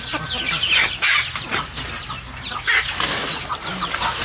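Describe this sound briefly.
A flock of chickens clucking and chirping without pause.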